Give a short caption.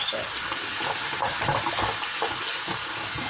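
Tap water running into a sink half full of soapy water while a plastic toy horse is swished and scrubbed in it, with small splashes.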